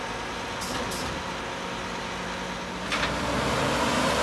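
Mack LEU garbage truck's diesel engine running at idle, with two short air hisses about a second in. Near three seconds a sharp burst of air and the engine gets louder as the truck pulls forward.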